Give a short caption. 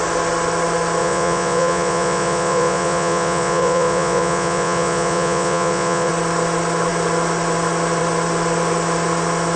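Homemade Tesla turbine running steadily at about 10,000 rpm on 15 psi: a steady hum with several higher tones over a high hiss.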